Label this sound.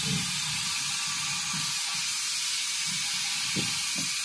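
air brake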